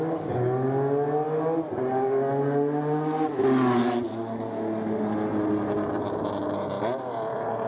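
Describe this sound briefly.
Classic racing motorcycle engines accelerating hard along the course.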